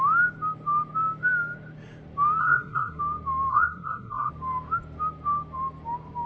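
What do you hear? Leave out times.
A man whistling a tune in three phrases, the last one drifting lower, over the steady hum of a microwave oven running.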